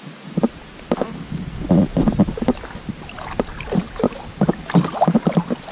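Kayak being paddled: the paddle blade dipping and splashing in the water, with scattered small clicks and knocks.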